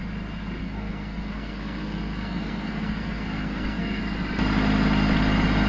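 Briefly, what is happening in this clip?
Compact tractor's engine running steadily.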